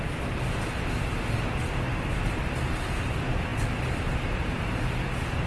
DIA:, Beacon, NY, Verenigde Staten - Windy alley
Zoom H4n Pro